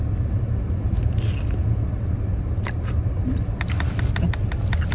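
Small eating sounds: a few clicks and smacks, then a quick run of them near the end, over the steady low hum of a car interior.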